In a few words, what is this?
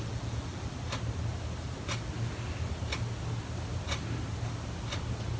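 clock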